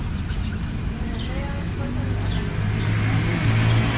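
Street traffic: a motor vehicle's engine rumbling low and growing louder toward the end, as if pulling up close, with a few faint high chirps over it.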